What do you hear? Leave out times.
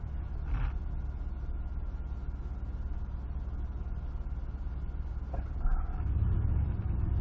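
1996 GMC pickup's V8 engine running at low speed, heard from inside the cab as a steady low rumble.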